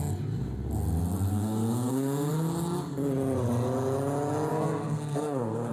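BMW 318ti Compact race cars accelerating away, their engines revving up through the gears with two upshifts, about two and a half and five seconds in, then running at a steady pitch.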